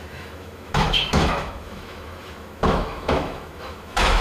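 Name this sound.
punching bag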